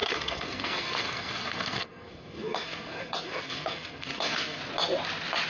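A dense, even rustling noise that cuts off suddenly about one and a half seconds in, followed by sharp, short knocks with a slight ring, about two a second.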